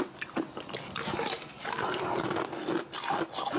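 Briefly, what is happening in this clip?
Close-up eating of a translucent blue fish-shaped sweet.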